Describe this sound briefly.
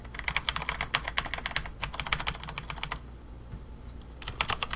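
Continuous fast typing on a Compaq-branded Cherry G80-11800 mechanical keyboard with tactile MX Brown switches and thick PBT keycaps.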